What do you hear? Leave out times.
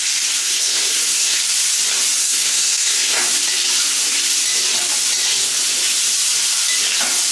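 Food sizzling as it fries in hot oil in a pan.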